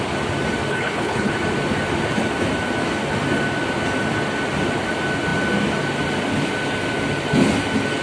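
Running noise of a Mumbai suburban EMU heard from its open doorway while under way: a steady rumble of wheels on track with a steady high-pitched whine. Two brief knocks come near the end.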